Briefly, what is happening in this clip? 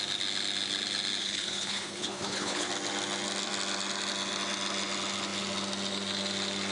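CNC router spindle running steadily as it mills a 1-inch-thick acrylic sheet, a high whine over a low hum.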